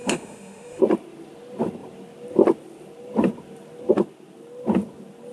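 Car windscreen wipers sweeping back and forth in rain, with a dull thud at each end of the stroke, a little more than once a second. A faint motor hum rises slightly between the strokes.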